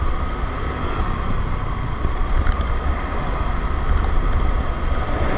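Riding a motorbike: wind rumble on the microphone over the bike's engine and road noise, with a faint steady whine and a brief louder rush near the end.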